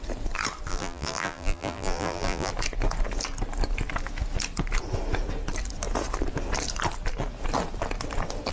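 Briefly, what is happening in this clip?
Close-miked eating sounds of a chocolate-shelled mousse cake: chewing and crunching with moist mouth noises and many small clicks all the way through.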